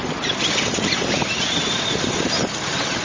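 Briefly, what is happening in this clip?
Electric motor and drivetrain of a radio-controlled Kyosho Blizzard EV tracked snowcat (stock sealed motor) whining, rising and falling in pitch as it is driven, over a steady rushing background noise.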